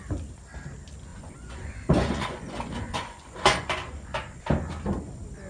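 Irregular knocks and thumps over a low rumble, the two loudest about two and three and a half seconds in.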